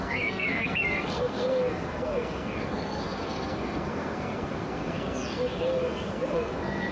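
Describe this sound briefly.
Park ambience.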